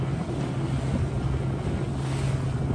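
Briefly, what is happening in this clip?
A motorboat running over open water: a steady engine drone under heavy wind noise on the microphone and the rush of water.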